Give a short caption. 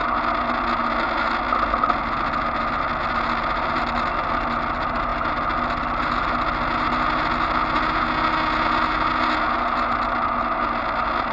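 Steady drone of a vehicle cruising along a road: engine running at an even speed under constant wind and road rush, with no sudden sounds.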